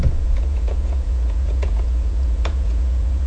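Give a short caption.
Computer keyboard keys typed in irregular, scattered clicks while a password is entered.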